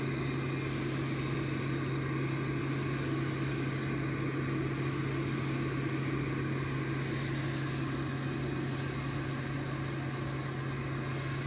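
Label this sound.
blower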